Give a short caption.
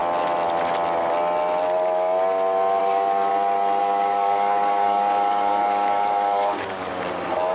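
Honda Tact AF24 50cc two-stroke scooter engine running under way, with loud intake noise from an aftermarket air cleaner.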